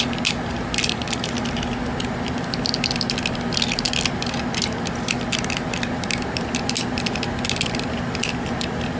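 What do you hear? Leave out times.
Vintage G1 Hot Rod Transformers figure being handled and transformed.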